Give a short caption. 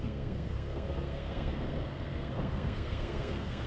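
Motorcycle engine running steadily under way, with wind noise on the microphone.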